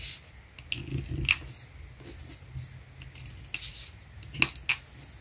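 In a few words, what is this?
correction tape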